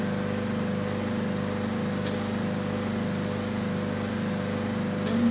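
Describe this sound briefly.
Steady motor hum of a vacuum RF body-contouring machine's vacuum pump, pulsing quickly and evenly.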